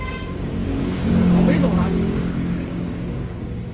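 A motor vehicle going past, its engine hum swelling to its loudest about one and a half seconds in and then easing off.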